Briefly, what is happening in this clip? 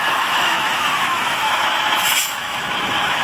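Semi truck's Detroit Diesel Series 60 engine running, under a steady, dense hiss.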